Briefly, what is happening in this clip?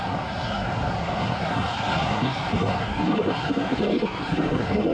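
John Deere 7850 self-propelled forage harvester with a Kemper header chopping downed sorghum: a steady engine and machinery drone with several high whining tones held level, over an irregular low rumble.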